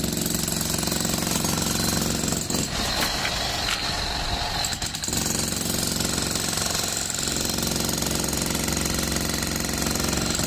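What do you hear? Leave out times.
Bosch GSH 11 E corded electric demolition hammer chiselling concrete, hammering continuously.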